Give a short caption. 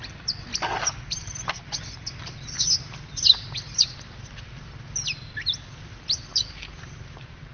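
Macaque squealing.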